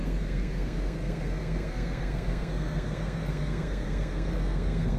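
Steady low hum of a Hankyu Ferry car ferry's engines and machinery heard on the open deck, under an even rush of wind and sea.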